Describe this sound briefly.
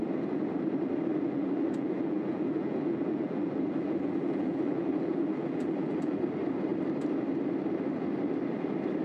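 Steady cabin noise inside a Boeing 737-800 in flight: a constant rumble of airflow and its CFM56 jet engines.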